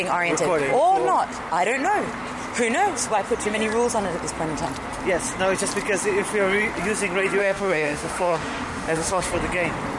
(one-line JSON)
{"title": "walking to the hill...plotting games and experiments", "description": "bow tie goodbye", "latitude": "55.95", "longitude": "-3.18", "altitude": "77", "timezone": "Europe/Berlin"}